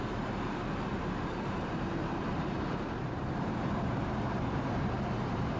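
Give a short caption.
Steady in-flight cabin noise of an Airbus A380 at cruise: an even hiss of airflow with a faint constant hum underneath.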